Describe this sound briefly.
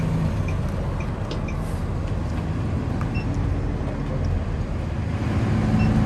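The diesel engine of a Tiffin Allegro Bus motorhome runs at low speed as it pulls forward towing an enclosed trailer.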